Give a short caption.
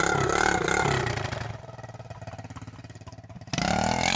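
Quad bike (ATV) engine revving in repeated bursts as it is ridden over rough dirt.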